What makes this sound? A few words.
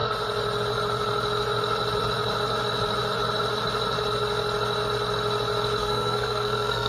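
metal lathe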